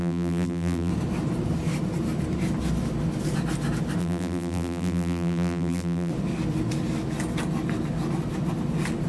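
Wool dauber rubbing and scraping dye into the inside of a leather knife sheath: a steady run of faint quick scratchy strokes over a low steady hum.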